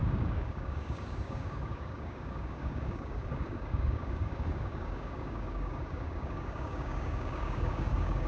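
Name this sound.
background rumble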